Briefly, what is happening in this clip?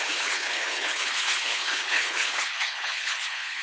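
Freight cars of a long train rolling past at speed, their wheels clattering over the rail joints.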